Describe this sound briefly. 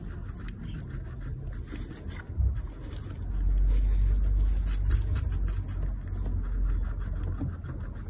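Guinea pig biting into and chewing a fresh apple slice: bursts of crisp crunching bites, with quieter chewing between them.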